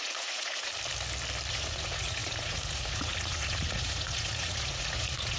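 Chicken legs deep-frying in hot oil in a kazan: a steady sizzle with scattered small crackles.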